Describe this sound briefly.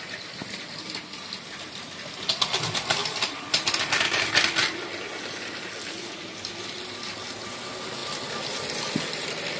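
LEGO trains running on plastic track.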